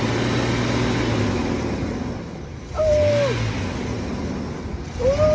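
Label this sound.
car engine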